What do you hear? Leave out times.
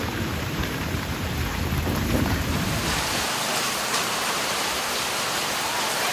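Heavy rain falling steadily, a continuous hiss.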